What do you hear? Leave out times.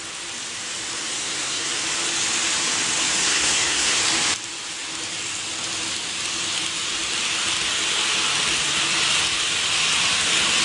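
N gauge model train running on the layout's track: a steady hissing rumble of wheels and motor with a faint hum, swelling and easing as the train passes near.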